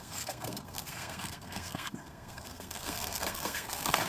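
Irregular scraping and crackling of an RV water heater being pulled out of its wall opening, its frame rubbing against the edges of the cut-out.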